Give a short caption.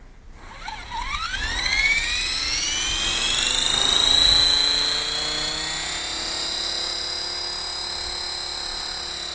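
Esky Honeybee belt CP electric RC helicopter spooling up on the ground.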